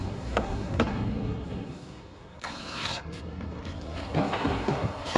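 Mechanical assembly noises: two sharp clicks, then a short ratcheting, machine-like burst about halfway. Louder clattering noise builds near the end.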